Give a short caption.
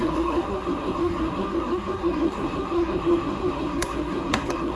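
Light clicks and handling of a scooter's rubber air-intake duct being fitted onto its plastic CVT cover.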